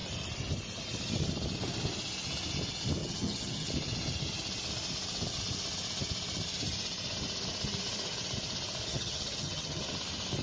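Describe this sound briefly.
Richpeace computerised non-stop sewing machine running steadily as its head stitches a quilting pattern, a fast mechanical chatter under a loud, even hiss.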